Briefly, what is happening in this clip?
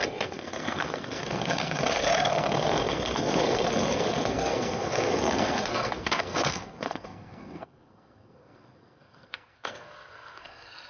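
Skateboard wheels rolling on concrete, broken by sharp clacks of the board popping, landing and grinding on a concrete ledge, trick after trick.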